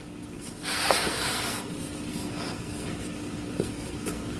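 Wooden boards being slid and shifted by hand on a metal saw table: a scrape lasting about a second starting about a second in, and a few light taps, over a faint steady hum.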